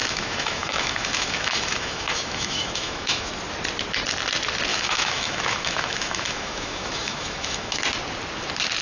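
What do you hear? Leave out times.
Baked, cornstarch-coated floral foam being crumbled and crushed by hand: irregular bursts of dry, fine crackling and crunching with a few sharp snaps, and powdery rustling in between.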